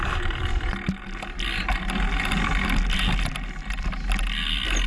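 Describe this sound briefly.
Bike rolling over a concrete floor, heard close up: a steady low rumble from the tyres and air on the microphone, with frequent clicks and knocks as the bike rattles.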